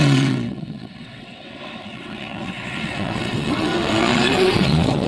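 Rally car engine at high revs passing close on gravel, cutting off abruptly about half a second in. Another rally car's engine then rises in pitch and grows louder as it approaches at speed, mixed with tyre and gravel noise.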